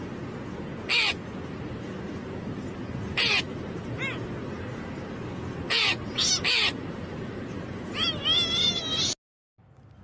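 A crow cawing in single short calls a couple of seconds apart, three close together around the middle, then a longer wavering run of calls near the end. A steady hiss lies under the calls, and the sound cuts off suddenly just before the end.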